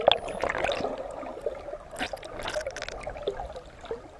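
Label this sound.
water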